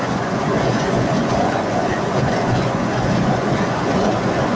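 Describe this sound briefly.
Steady road and tyre noise of a car driving at motorway speed, heard from inside the cabin, with a few brief swells.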